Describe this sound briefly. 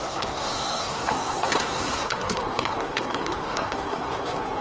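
Steady vehicle cabin noise, an even rumble and hiss, with a scattering of small clicks and taps.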